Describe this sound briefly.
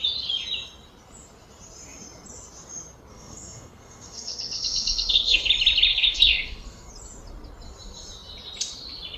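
Songbirds calling.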